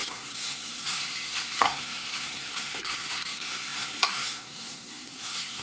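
Tuna and corn pie filling sizzling steadily in a hot pot, with a few sharp clicks of a spoon about 2 s and 4 s in, and a wooden spatula stirring the filling near the end.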